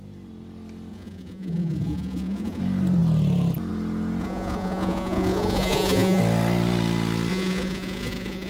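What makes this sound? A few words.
utility vehicle engine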